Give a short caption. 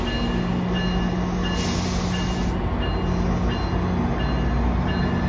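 GO Transit bilevel passenger coaches rolling past on the platform track, a steady rumble of wheels on rail.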